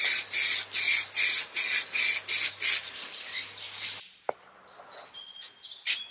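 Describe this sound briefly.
Quick rubbing strokes of light hand sanding.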